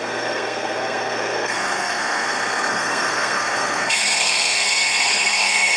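Sukhoi Su-35 fighter's turbofan engines running on the ground: a steady rush with a turbine whine. The sound changes abruptly twice and is louder from about three and a half seconds in, with a sharper high whine.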